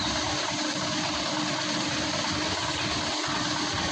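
Truck engine idling faintly and steadily, with no revving or other events.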